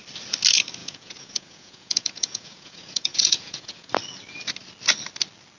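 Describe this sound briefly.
A utility knife cutting into a green banana on a banana leaf: short, crisp slicing scrapes.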